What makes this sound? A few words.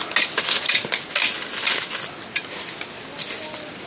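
saw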